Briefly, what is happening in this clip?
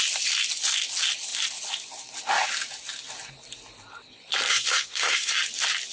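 Dried, starch-dusted soap pieces crunching and crackling as hands squeeze and crush them. The sound comes in bouts of rapid crisp crackles.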